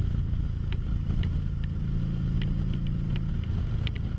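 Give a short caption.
2013 Harley-Davidson V-Rod Muscle's Revolution V-twin running while riding, heard from the bike itself with road noise.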